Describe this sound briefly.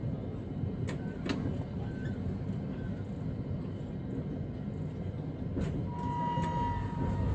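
Hakodate city tram running, with a steady low rumble of wheels on rail throughout.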